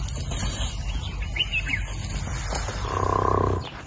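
A short, sustained call from an African elephant, lasting under a second near the end, over a low steady rumble, with a few high bird chirps earlier.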